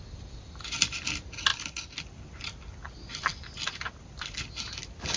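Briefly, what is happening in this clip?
A cat crunching dry kibble: faint, crisp crunches coming in quick runs with short pauses between them.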